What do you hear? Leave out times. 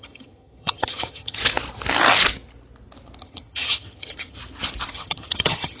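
Handling noise from a handheld camera being moved about: scattered rustles and clicks.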